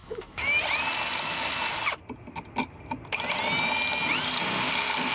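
Cordless drill boring holes through aluminium sheet in two runs: each spins up, holds a steady whine for a second and a half to two and a half seconds, then winds down, the second stepping up in pitch partway through. The holes are chain-drilled around a marked circle to cut it out in place of a hole saw.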